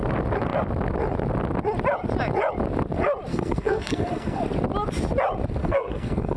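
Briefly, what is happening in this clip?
Dogs yipping, barking and whining as they play in shallow surf, over a steady rumble of wind on the microphone.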